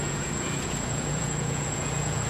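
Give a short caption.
Steady, unbroken high-pitched insect drone over a low, steady hum, with a few faint clicks.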